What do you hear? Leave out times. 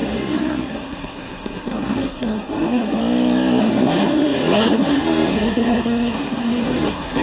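Dirt bike engine pulling along a trail under the rider's throttle.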